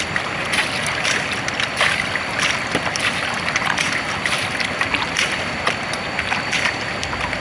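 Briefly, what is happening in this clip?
Water sloshing and splashing in a wooden gold pan as it is swirled and dipped in shallow river water during traditional gold panning, with many irregular small splashes and trickles.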